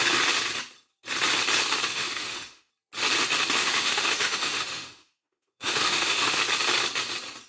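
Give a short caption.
Countertop blender with a glass jar grinding a handful of wooden pencils.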